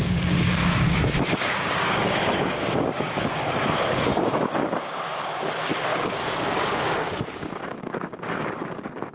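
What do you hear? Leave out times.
Strong wind buffeting the microphone and rain, with an Airbus A319's jet engines running as it rolls out along the runway after landing.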